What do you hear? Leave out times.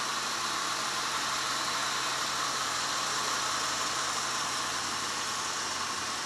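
Sawmill band saw running steadily, a constant mechanical hum and whir.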